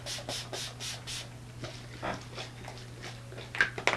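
Pump-mist makeup finishing spray spritzed onto the face in about six quick, faint hissing puffs, roughly four a second, over the first second and a half.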